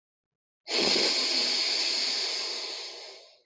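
A man's slow, audible inhalation through the left nostril with the right one held closed, as part of alternate nostril breathing (nadi shodhana). It is a breathy hiss that starts about a second in and fades away over nearly three seconds.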